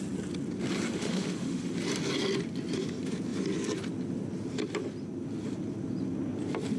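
Steady low rumble of a vehicle on the move, with a few knocks and rattles.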